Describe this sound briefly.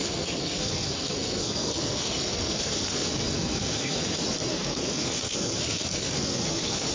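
Steady outdoor nature ambience: an even hiss with a high, unchanging drone. A few short flurries break through.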